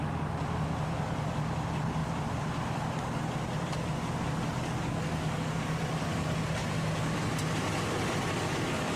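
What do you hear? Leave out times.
The 2005 Dodge Ram 1500's 5.7-litre HEMI Magnum V8 idling steadily.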